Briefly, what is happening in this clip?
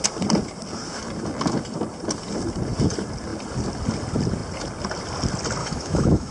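Wind buffeting the microphone and water slapping against the hull of a plastic Hobie Pro Angler fishing kayak in open sea.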